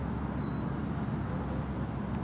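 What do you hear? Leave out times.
Crickets trilling steadily at night.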